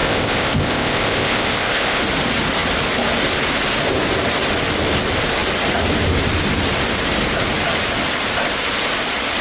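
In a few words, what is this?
thunderstorm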